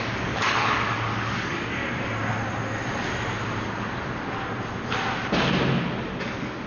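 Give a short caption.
Ice hockey play around the net over a steady low arena hum.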